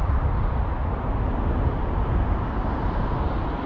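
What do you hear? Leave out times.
Steady road noise from a car driving in city traffic: continuous tyre noise with a low rumble, no sudden events.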